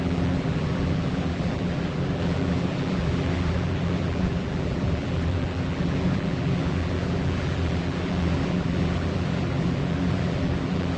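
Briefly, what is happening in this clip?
A ferry's engines run steadily under way, making a constant low droning hum. Over it comes the rushing of the wake churning behind the stern.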